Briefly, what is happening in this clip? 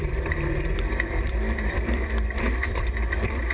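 Side-by-side UTV engine running as it drives, with a steady deep rumble.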